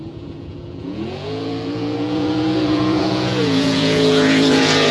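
Car engine running, then revving up about a second in and growing steadily louder, with a rushing hiss that swells near the end.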